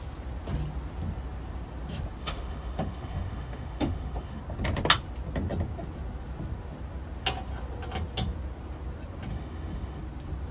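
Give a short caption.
Handling noise of yellow 12/2 Romex cable and a cable clamp being worked into a metal electrical ceiling box: irregular clicks, scrapes and knocks of metal and plastic.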